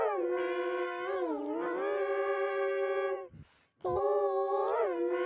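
A dog howling: two long, held howls, each starting with a rise and fall in pitch and then holding one tone. The second howl begins about four seconds in, after a short break.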